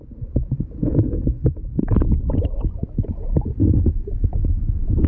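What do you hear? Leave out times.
Wind buffeting the microphone aboard a fishing boat: a loud, uneven low rumble.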